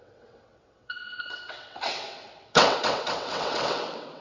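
A shot timer beeps once, and about a second later a red-dot-equipped handgun fires from the holster draw: a first shot, then a fast string of shots roughly a quarter second apart. The shots echo off the bare concrete of the range bay.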